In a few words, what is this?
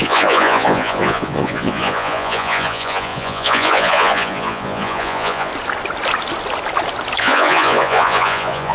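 canoe paddle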